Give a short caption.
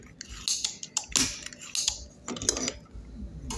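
A spring-loaded desoldering pump (solder sucker) firing with a sharp snap to pull molten solder off a joint.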